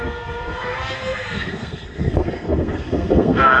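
Racing engine of an F600-class autograss car running at high revs, a steady, slightly rising whine for the first second and a half. After that it is mostly low rumbling and wind buffeting the microphone.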